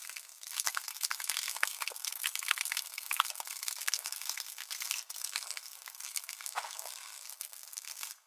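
Dense, irregular crackling and clicking with nothing in the low end, like crumpling or sizzling; it cuts off near the end.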